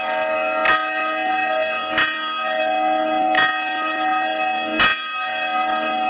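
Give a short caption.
A swinging church bell rung repeatedly.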